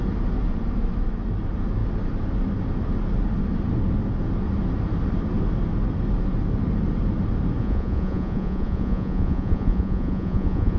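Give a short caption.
Steady road and tyre rumble inside the cabin of a Nissan X-Trail Hybrid while it drives at an even pace.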